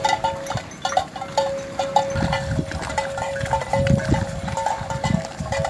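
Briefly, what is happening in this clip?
Bells on grazing water buffaloes clanking continuously in a dense, jangling clatter.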